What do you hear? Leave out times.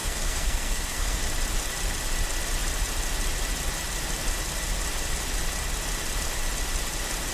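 2001 Jeep TJ engine idling, its belt-driven cooling fan spinning inside the newly lowered fan shroud with no knocking or scraping. A thin steady high whine sits over the deep, even engine noise.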